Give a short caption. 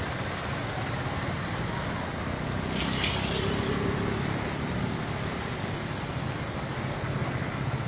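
Steady rush of a swollen, muddy monsoon river in flood.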